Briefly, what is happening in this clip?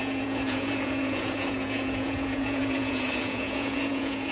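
Worx 40V 14-inch cordless electric lawn mower running and cutting grass: a steady electric whir and hum that wavers and breaks briefly a few times as it is pushed. A few sharp clicks are heard over the whir.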